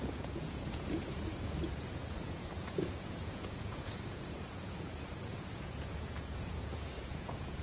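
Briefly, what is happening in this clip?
Steady chorus of crickets in the woods, a continuous high-pitched trill.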